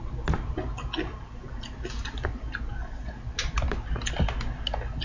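Scattered small clicks and taps, with one sharp click about half a second in, as salad is eaten with a fork: the fork clicking against the dish and crunchy chewing of raw vegetables.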